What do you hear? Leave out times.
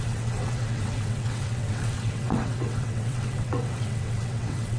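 Onions and ginger garlic paste sizzling in hot oil in a nonstick frying pan while being stirred, with irregular scrapes and taps of the spatula against the pan.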